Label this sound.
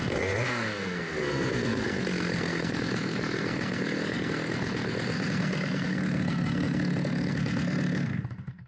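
chainsaw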